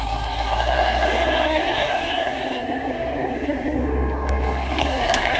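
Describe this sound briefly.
Muffled underwater rumble and rush of water picked up by a GoPro in its waterproof housing, submerged with bubbles streaming past just after a high dive's plunge.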